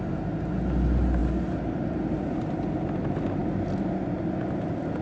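Vehicle cabin noise while driving: the engine and tyres give a steady low drone, with a deeper rumble swelling for about a second, about half a second in.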